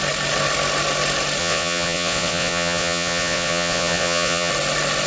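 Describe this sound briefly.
Thumler Industrial Mini-Bowl vibratory tumbler running: a steady motor hum under the continuous hiss of about 2 kg of stainless steel shot churning with rusty bolts and abrasive compound in the bowl.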